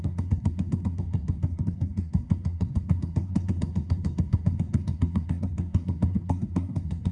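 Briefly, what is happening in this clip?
Modified Yamaha Y15ZR single-cylinder fuel-injected motorcycle engine (65 mm big-bore build) idling with a lumpy, pulsing "bobok-bobok" beat likened to a helicopter.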